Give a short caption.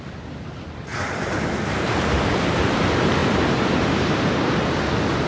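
Ocean surf.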